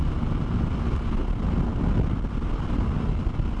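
Kawasaki Ninja 250R's parallel-twin engine running steadily at cruising speed, heard under wind rushing over the helmet camera's microphone.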